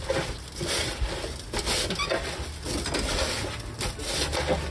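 Hands kneading and rubbing salted red shiso leaves in a stainless steel bowl: an irregular wet rustling and scraping of leaves and coarse salt against the steel, with short clicks and one sharper click a little after two seconds in. This is the second salt rubbing, done to press out the leaves' bitter purple juice.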